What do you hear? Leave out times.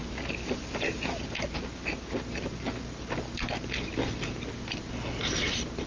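Close-miked eating of braised sardines and potatoes: wet chewing and lip smacks with many sharp clicks throughout.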